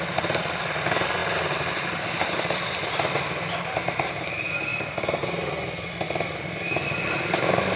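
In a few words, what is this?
motorcycle engine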